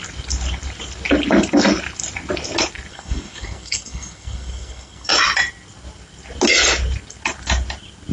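Metal spoon scooping thick banana curry out of a metal kadai: faint wet squelches and scrapes of the spoon against the pan, with a few light clinks.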